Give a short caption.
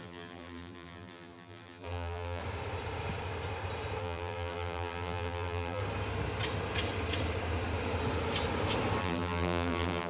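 Freight train of tank wagons rolling past with steady wheel-on-rail noise and clicking.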